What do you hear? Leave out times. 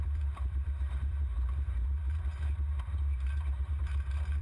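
The engine of a tube-frame off-road 4x4 running, heard from under the chassis by the rear axle as a loud, steady low drone.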